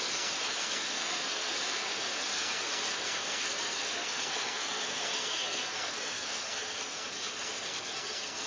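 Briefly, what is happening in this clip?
A kambam, a temple fireworks tower packed with fountain fireworks, burning with a dense, continuous hissing rush of sparks.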